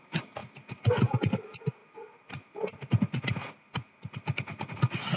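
Typing on a computer keyboard: quick key clicks in uneven bursts, with a few heavier keystrokes, while a username and password are entered.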